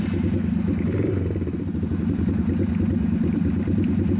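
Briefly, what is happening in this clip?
A four-wheeler ATV engine runs steadily in the cold.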